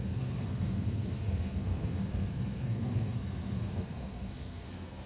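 Stadler FLIRT electric multiple unit running on the track, heard from the driver's cab: a steady low rumble of the wheels and running gear, easing slightly about two-thirds of the way in. Faint high-pitched whistling tones come and go above the rumble.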